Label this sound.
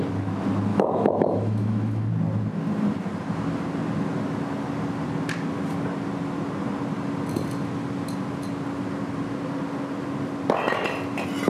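bowling ball impact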